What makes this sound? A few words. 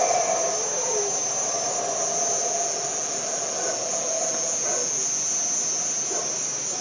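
howler monkey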